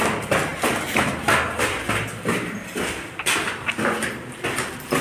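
Footsteps on a hard floor, about two steps a second, the first step the loudest.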